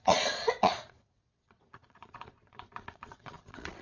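A child coughing, two loud coughs within the first second, followed by a run of light clicks and taps from hands handling a plastic tub.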